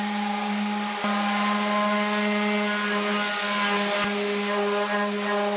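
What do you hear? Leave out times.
Electric random orbital sander running steadily against a wooden nightstand's surface with 240-grit paper: a steady motor hum with evenly spaced overtones.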